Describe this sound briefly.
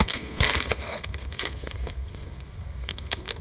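Clear plastic film wrapping being peeled off and crinkled by hand: irregular spells of crackling with quieter gaps between them and a few sharp snaps.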